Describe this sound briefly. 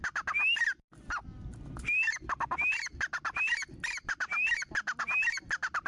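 Grey francolin (teetar) giving its loud territorial call.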